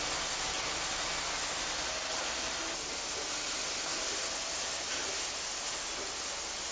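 Steady hissing din of factory machinery at a .22 Long Rifle bullet-seating press line.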